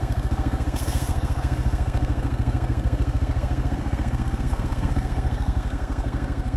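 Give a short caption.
Yamaha Serow 250's air-cooled single-cylinder four-stroke engine running at low, steady revs as the trail bike is ridden.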